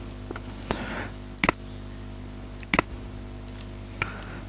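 Three sharp computer mouse clicks about a second and a half apart, with a few fainter ticks between, over a faint steady room hum.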